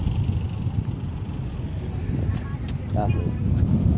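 Street noise with wind rumbling on a handheld phone's microphone and the sound of traffic, with a short voice about three seconds in.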